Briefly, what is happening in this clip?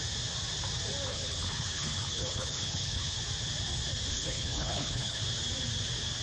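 Steady high chorus of insects trilling without pause over a low steady rumble.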